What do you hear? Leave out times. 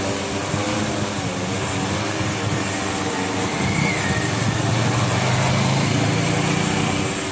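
Multirotor spraying drone hovering, its propellers giving a loud, steady droning hum with several held tones.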